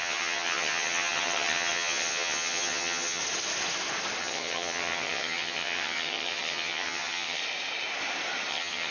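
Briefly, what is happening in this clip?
Steam-hauled passenger train of coaches behind LNER A1 Pacific 60163 Tornado passing close by, its wheels clattering steadily over the rail joints. The locomotive drifts through on a shut regulator, so there is no exhaust beat, only running noise.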